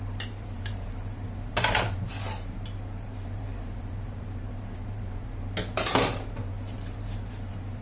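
Plastic bowls and a steel spoon clattering against a stainless-steel sink during hand dishwashing: two short bursts of knocks and clinks, about one and a half seconds in and again about five and a half seconds in. A steady low hum runs underneath.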